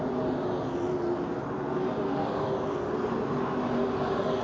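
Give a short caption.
NASCAR Cup cars' V8 engines.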